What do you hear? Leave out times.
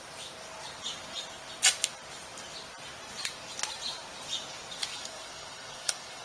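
Hands scraping and raking through loose dirt and dry pine straw, giving irregular small crackles and scrapes.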